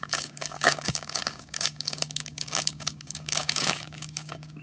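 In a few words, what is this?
foil wrapper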